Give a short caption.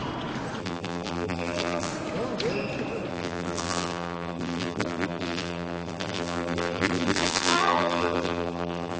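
Épée bout: scattered sharp clicks and taps from blades and footwork on the metal piste, with indistinct voices in the background.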